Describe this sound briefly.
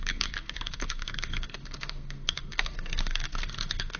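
Continuous typing on a KBD8X MKII mechanical keyboard with a polycarbonate top case and aluminum bottom case, brass full plate, stock Gateron Yellow linear switches and GMK keycaps: a rapid, unbroken run of keystrokes. A steady low hum sits underneath.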